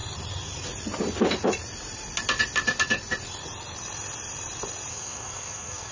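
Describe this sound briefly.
LPG gas torch flame hissing steadily while aluminium filler rod is melted along an aluminium engine cover. A few sharp clicks break in.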